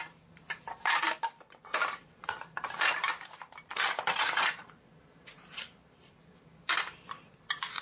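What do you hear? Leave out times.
Plastic toy food being cut apart with a plastic knife: repeated scratchy ripping bursts as the velcro joins between the halves are pulled open, between clacks and knocks of the plastic pieces.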